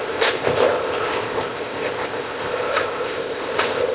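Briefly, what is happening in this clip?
Washi tape being handled and stuck onto a paper planner page: faint ticks and rustles.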